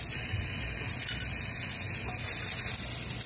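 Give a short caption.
Sausage and broccoli sizzling in hot oil in a small rectangular tamagoyaki pan.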